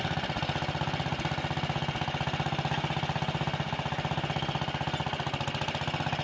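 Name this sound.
tractor engine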